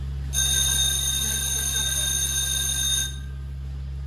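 A tram's electric signal bell rings steadily for about three seconds, starting about half a second in, over a steady low electrical hum.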